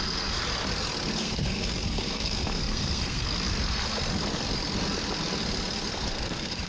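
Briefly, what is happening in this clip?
Specialized Turbo Levo SL e-mountain bike being ridden on a dirt trail: a steady rumble from the tyres and air, with scattered knocks and rattles from the bike over bumps.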